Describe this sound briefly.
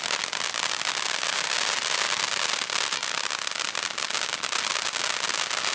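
A 20-inch color volcano firework fountain burning.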